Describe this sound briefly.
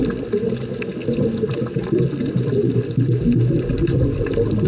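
Underwater ambience picked up by a submerged camera: a steady low rumble of moving water with faint scattered crackling clicks.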